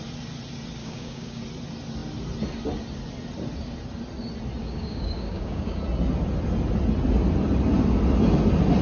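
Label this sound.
subway train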